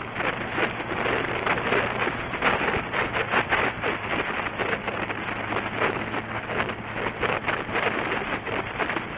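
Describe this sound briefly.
Wind buffeting the microphone of a motorcycle-mounted camera at road speed, a steady loud rush.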